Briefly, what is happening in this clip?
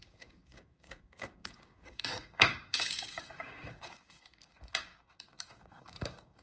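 Small clicks, taps and scrapes of a screwdriver working the metal hinge screws of a laptop display, with hands shifting the hinge brackets and panel.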